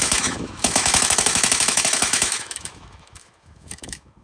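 Uzi 9mm submachine gun firing full auto on steel-cased ammunition: a short burst at the start, then, after a brief pause, a longer burst of about two seconds at roughly ten rounds a second.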